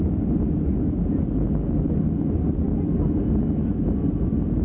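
Boeing 737-300's CFM56 turbofan engines running steadily, heard from inside the cabin as an even, low rumble as the jet taxis onto the runway.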